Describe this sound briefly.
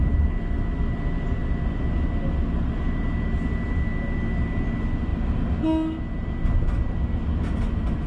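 Running noise of a passenger train heard from inside the car.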